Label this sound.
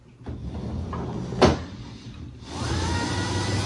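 model train motor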